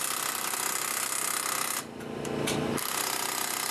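Pneumatic impact wrench rattling in two bursts on the monster truck's axle hub: a burst that stops about two seconds in, and after a pause of about a second, a second burst.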